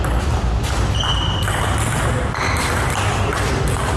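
Table tennis rally: the ball clicking sharply off the paddles and the table in quick alternation, about two hits a second, over a steady low hum of the hall.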